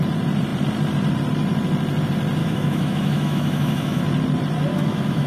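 Compact excavator's diesel engine running steadily, a low even hum with no change in pitch.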